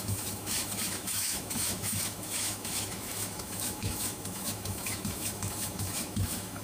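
Hands patting and pressing soft scone dough on a floured wooden board: a run of faint, irregular soft pats and brushing sounds.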